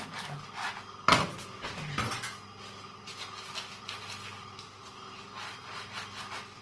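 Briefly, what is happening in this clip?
Sponge with a scouring pad scrubbed hard over a stainless steel sink in repeated rubbing strokes.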